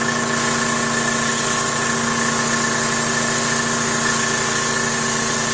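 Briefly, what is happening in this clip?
Troy-Bilt 2700 PSI gas pressure washer running steadily at constant speed while driving a rotating surface cleaner over concrete, its engine hum under a continuous hiss of spraying water.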